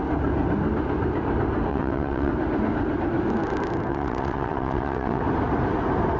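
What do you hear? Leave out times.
Variobahn tram running at speed, heard from inside the passenger cabin: a steady, loud rumble of wheels on rails.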